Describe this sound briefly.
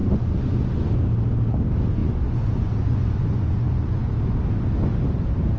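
Wind rushing over a roof-mounted camera's microphone on a car moving at road speed, over a steady low drone of engine and tyres.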